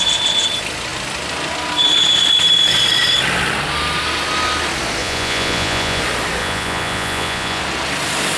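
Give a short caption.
Cars driving over the level crossing one after another, with engine and tyre noise swelling as each passes.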